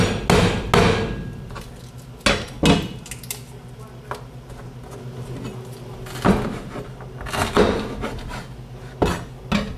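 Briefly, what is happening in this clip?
Kitchen cleaver chopping a red chili on a wooden cutting board.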